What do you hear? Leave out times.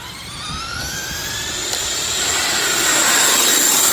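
Traxxas Slash 2WD RC truck's brushed Titan 12-turn motor and drivetrain whining as it accelerates on a 2S LiPo, the whine rising in pitch.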